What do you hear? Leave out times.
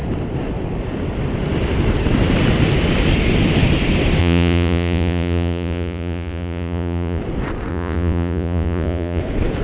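Wind buffeting the camera's microphone in flight under a tandem paraglider.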